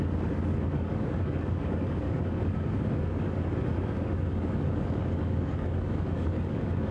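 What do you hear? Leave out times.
Airliner cabin noise in flight: the steady low rumble of the jet engines and airflow, with a faint steady hum above it.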